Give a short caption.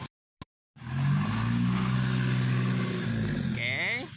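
A vehicle engine idles steadily. After a short break, a Toyota Hilux pickup's engine runs louder, rising a little in pitch as the pickup turns around on a dirt track.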